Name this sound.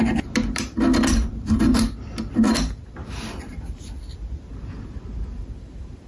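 hand file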